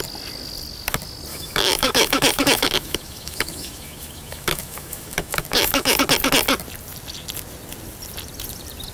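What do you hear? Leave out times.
Hand trigger spray bottle squirting water in three quick runs of several pumps each, separated by pauses, wetting a soil sample in the palm until it is saturated.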